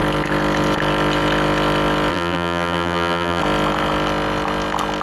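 Coffee machine's pump humming steadily as coffee streams into a mug, with a few faint ticks, fading slightly near the end.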